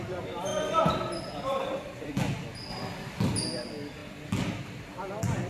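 Basketball bouncing on a hardwood gym floor, six bounces about one a second, each echoing in the large hall.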